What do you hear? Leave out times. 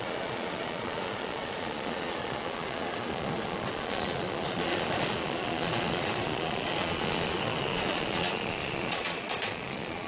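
A Shinkansen train moving along the platform with a steady rumble.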